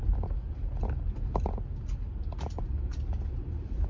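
Steady low rumble of a vehicle heard from inside its cab, with a few faint clicks and light rattles.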